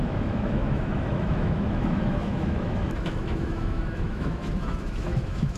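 Steady rumble and hiss of a parked airliner's ambient noise, its air systems running at the gate, with a few faint clicks.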